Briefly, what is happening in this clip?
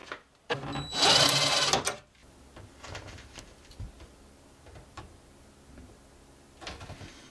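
Hands fitting a metal magnetic cabinet latch to a closet door.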